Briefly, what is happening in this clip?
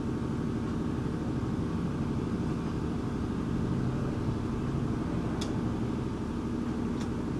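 Steady low background hum of room and equipment noise, with a few faint isolated clicks scattered through it.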